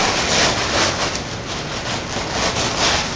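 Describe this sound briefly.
An Australian Shepherd dog tearing and nosing at tissue-paper gift wrapping, the paper rustling and crinkling in irregular bursts.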